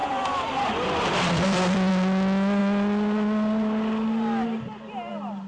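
A rally car's engine passing close by at speed: a loud, steady, high-pitched engine note holding for about three seconds, then dropping away near the end.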